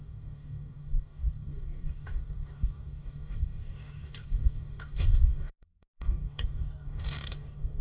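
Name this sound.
ratchet wrench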